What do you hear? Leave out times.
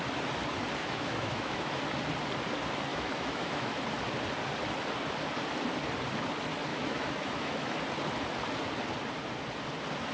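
Shallow mountain creek running over rocks, a steady, even rush of water.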